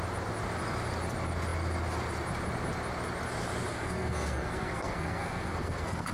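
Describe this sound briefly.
Diesel engine of a hi-rail utility truck idling steadily with a low hum.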